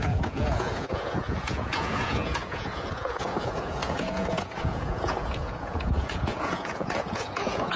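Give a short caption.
Skateboard wheels rolling on smooth concrete, with many sharp clacks of boards popping, landing and slapping the ground.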